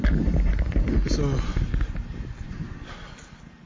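Rumbling buffeting noise with sudden bumps on a handheld camera's microphone, loudest just after the start and fading away over the next few seconds; a man says a short "So..." in the middle of it.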